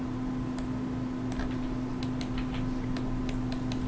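Scattered clicks from a computer mouse and keyboard, a dozen or so at irregular intervals, over a steady low hum.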